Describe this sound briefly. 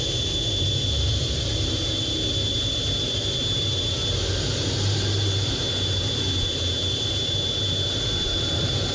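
F/A-18 Hornet's twin jet engines running steadily while the jet taxis, heard from inside the cockpit: a constant high whine over a low rumble.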